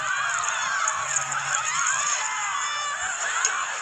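Several voices shrieking and whooping at once, overlapping high cries that slide up and down in pitch.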